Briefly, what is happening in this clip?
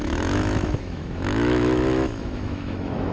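Sport quad's engine under hard throttle, rising and falling in pitch as the rider works through the gears on sand, with wind rushing on the helmet microphone.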